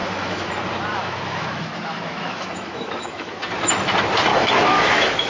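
Isuzu truck towing a trailer driving slowly past close by, its diesel engine running low and steady. From about three and a half seconds in it gets louder, with rattling and clatter from the steel cargo racks and trailer as they go by.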